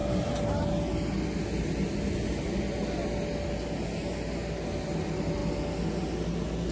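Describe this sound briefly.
Electric blower fan of an inflatable bounce house running steadily: a constant hum with one steady tone over a low rumble.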